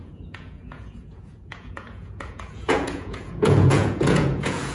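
Small taps and knocks of pens and hands on a metal tabletop with paper cards being handled: faint scattered clicks at first, then a run of louder knocks and rustling from about three seconds in.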